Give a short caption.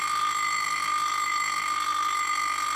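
Wiz-z-z-er friction-powered spinning top whirring on a plate.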